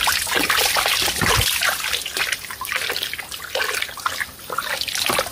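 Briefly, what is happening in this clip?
Water trickling from a hose pipe into a plastic basin of water, with small splashes and drips as fruit is rinsed by hand. It runs faint.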